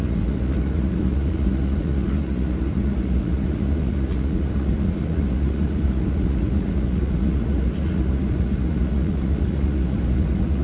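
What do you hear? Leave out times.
Boeing 737-800's CFM56-7B turbofan engines running steadily at taxi power, heard inside the cabin: a constant, mostly low-pitched engine noise with a steady hum.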